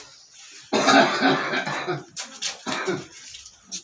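A person coughing: one loud, rough cough about a second in, followed by a few shorter, weaker ones.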